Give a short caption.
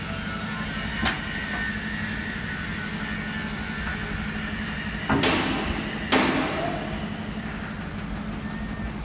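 Heavy steel scissor lift lowering on its hydraulic power pack: a steady hum.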